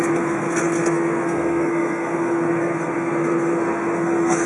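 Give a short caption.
Steady cabin noise aboard an Airbus A320 on the ground.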